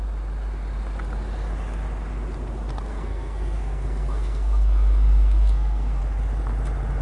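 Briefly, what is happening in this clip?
Motorcycle engine idling steadily with an even fast pulse.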